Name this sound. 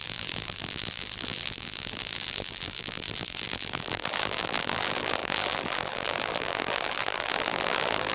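wind noise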